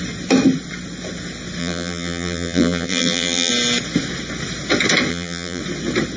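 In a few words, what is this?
doorbell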